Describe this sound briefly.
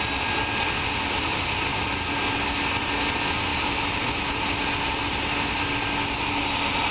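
Antonov An-225 Mriya's Progress D-18T turbofan engines running steadily at low power.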